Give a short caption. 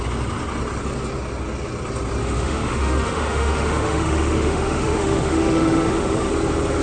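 Heavy diesel farm machinery running steadily with a deep, even hum.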